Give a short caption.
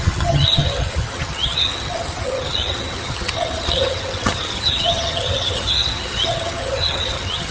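A bird calling.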